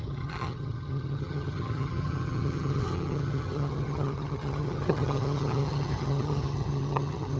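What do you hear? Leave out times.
Mazda B2000 pickup's four-cylinder petrol engine running just after starting, with a steady low hum.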